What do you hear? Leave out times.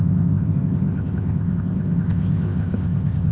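Chevy 454 (7.4 L) big-block V8 running loud through open exhaust pipes with no mufflers or catalytic converter, heard from inside the cab as the truck drives. The engine note steps up and down several times as it pulls and eases off.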